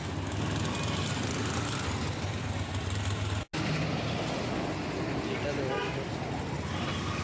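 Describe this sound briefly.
Street traffic: a vehicle engine running steadily.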